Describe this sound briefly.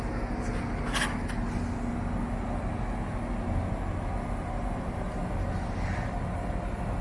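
Steady low hum and rumble of a large car ferry's machinery, heard on the open deck near the funnel.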